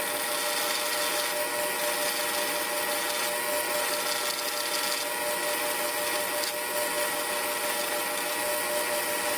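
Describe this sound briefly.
South Bend Model A lathe running while a turning tool cuts down a large hex nut held in the chuck.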